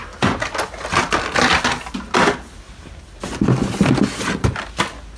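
Blister-carded Hot Wheels cars being handled: crinkling plastic blisters and cardboard backing cards rustling and clacking in irregular bursts, with one sharp clack about two and a half seconds in.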